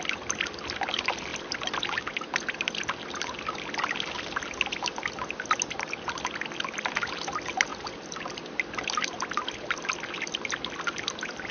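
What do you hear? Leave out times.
Water trickling and splashing without pause in a stone birdbath fountain, with a chickadee bathing in the water.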